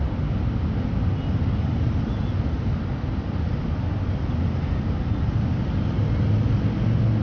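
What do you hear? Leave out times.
Steady low rumble of city ambience heard from high above the streets, with no distinct events.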